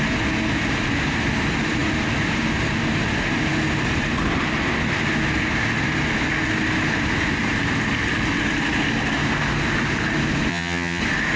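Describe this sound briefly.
Steady machine-shop noise from running CNC machining centers: an even hiss over a low hum.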